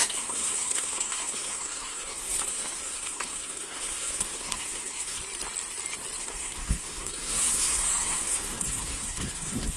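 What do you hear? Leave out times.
Batter-coated fish pieces deep-frying in hot oil in a steel kadhai, a steady sizzle, with a few sharp clicks as a metal ladle stirs in the pan.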